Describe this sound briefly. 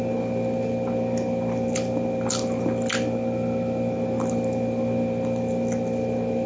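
A person chewing food close to the microphone, with scattered small wet clicks and smacks from the mouth and fingers, over a steady low hum.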